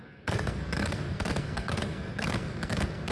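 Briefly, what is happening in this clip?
Daytime fireworks display.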